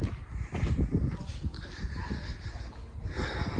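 Irregular low thuds and rubbing rumble of a phone's microphone being handled while its holder walks.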